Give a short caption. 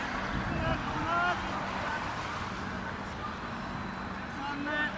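Footballers shouting short calls to each other during play.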